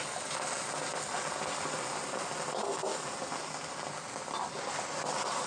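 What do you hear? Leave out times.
Raw shrimp sizzling in hot oil in a wok, with a steady hiss. A metal wok spatula scrapes and knocks against the pan now and then as they are stir-fried.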